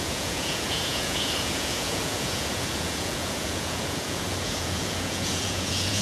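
Steady outdoor background noise: an even hiss with no distinct events, joined about four and a half seconds in by a faint low hum.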